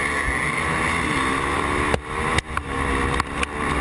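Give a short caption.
Motocross dirt bikes racing in a pack, heard from on board one of them: the near engine revs up and falls back again and again as it works through the corners.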